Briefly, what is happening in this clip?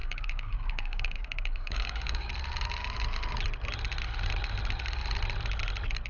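Radio-controlled car's motor whining as the car speeds up again and again in rising glides, with tyre and chassis rattle on asphalt, heard from a camera mounted on the car.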